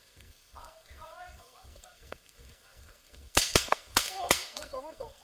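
Paintball markers firing: a quick string of about five sharp shots a little past halfway, then one more shot near the end, with faint distant voices before and between.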